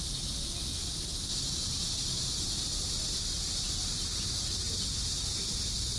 Sitting in the Park, Very hot weather, Traffic Sound, Birdsong, Cicadas sound
Sony PCM D50+ Soundman OKM II